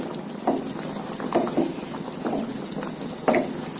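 Thick tamarind-and-coconut gravy with lentil balls simmering in a pot, with a steady bubbling haze and thick bubbles popping irregularly, about five in four seconds, as a wooden spatula stirs it. The gravy is in its final couple of minutes of boiling.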